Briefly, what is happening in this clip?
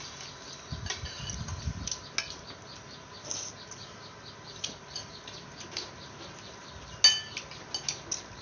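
Metal spoon clinking and scraping against a ceramic bowl of fish rice gruel, in scattered irregular taps.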